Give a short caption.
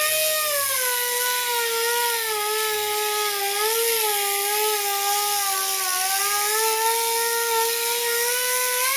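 Small pneumatic right-angle polisher with a foam pad buffing off dry polish residue: a high air-motor whine with hiss, its pitch sagging and wavering as the pad is pressed onto the panel.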